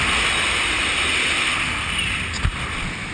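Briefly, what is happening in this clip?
Jet ski running at speed.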